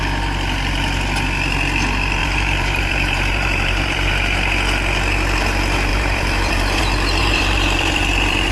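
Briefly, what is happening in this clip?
Kubota compact tractor's diesel engine running steadily under load while it drives a rear rotary tiller through the soil, with a higher whine that wavers up and down over the engine note.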